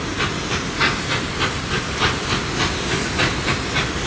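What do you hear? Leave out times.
Steam locomotive working, a quick even rhythm of exhaust beats over a hiss of steam, growing steadily louder as it approaches.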